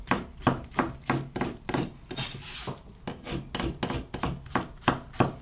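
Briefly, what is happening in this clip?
Serrated bread knife cutting firm Dryad's saddle (pheasant's back) mushroom on a wooden chopping board, each cut ending in a knock of the blade on the board. A few separate cuts first.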